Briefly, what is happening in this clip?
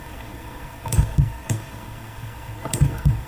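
About eight separate clicks of a computer mouse and keyboard at irregular spacing, as facets of a 3D model are paint-selected with shift and left click.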